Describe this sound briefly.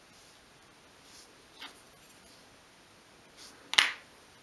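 A few small clicks and taps from close hand work with tiny metal drawer pulls and small tools on a cutting mat.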